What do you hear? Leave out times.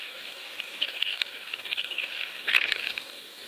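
Underwater sound picked up by a GoPro in its waterproof case.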